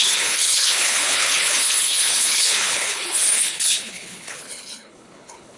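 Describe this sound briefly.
Handheld angle grinder running against a stainless steel railing pipe, a loud steady hissing grind.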